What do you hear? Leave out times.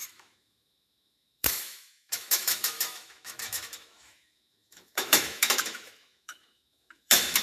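Steel pliers knocking and rattling against a perforated steel pegboard panel.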